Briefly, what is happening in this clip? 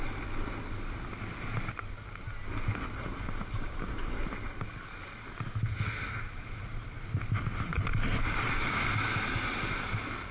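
Edges and base scraping and hissing over packed snow as the rider carves downhill, with wind buffeting the microphone.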